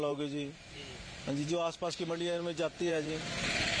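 A man speaking Hindi in short phrases with brief pauses. Near the end a rushing noise swells up, like a vehicle passing close by.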